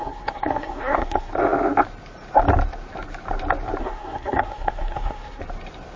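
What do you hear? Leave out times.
Muffled underwater handling noise picked up through a camera housing on a speargun.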